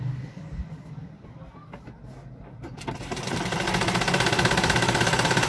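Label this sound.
sewing machine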